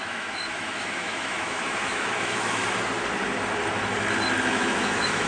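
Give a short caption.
Road traffic: a motor vehicle's engine and tyres approaching and passing close, growing steadily louder.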